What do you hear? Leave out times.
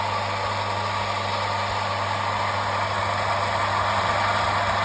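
Metabo domestic water pumping station's electric pump running steadily: a constant motor hum with an even hiss over it.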